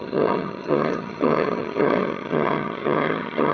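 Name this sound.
model train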